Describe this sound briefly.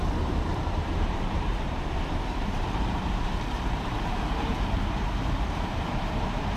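Steady low rumble of diesel intercity coach and truck engines running.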